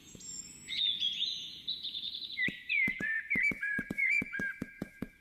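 Birds chirping and whistling with short calls that glide up and down, the film's morning ambience. About halfway in, a steady run of quick footfalls joins them, about four or five a second, the pace of jogging feet.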